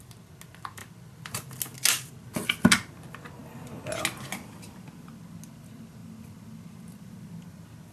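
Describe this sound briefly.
Tape runner being pressed and drawn along a paper strip on chipboard, with scattered clicks, taps and light rustles of card and paper being handled.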